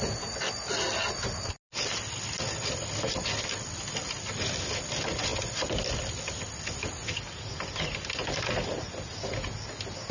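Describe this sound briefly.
Insects droning steadily in a high pitch, with scattered knocks, clatters and scrapes of bamboo poles being handled and worked with a knife.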